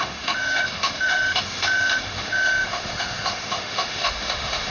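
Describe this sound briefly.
Distant heavy earthmoving machines running.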